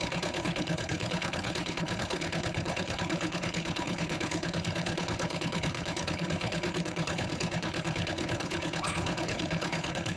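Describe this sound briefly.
Small homemade steam engine running: a candle-heated tin can drives a syringe plunger back and forth, turning a CD flywheel, with a rapid, even mechanical beat.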